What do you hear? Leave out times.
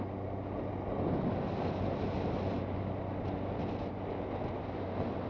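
Suzuki GSX650F's inline-four engine running at a steady speed under way, its even hum mixed with heavy wind rush on the microphone.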